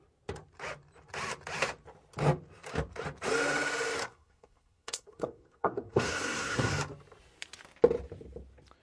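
Cordless drill-driver backing screws out of a sheet-metal plate. It runs in several short bursts and two longer whirs of about a second each, with small clicks and knocks between.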